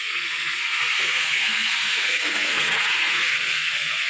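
A loud rushing hiss that builds to a peak and starts to fade near the end, over a faint steady low hum.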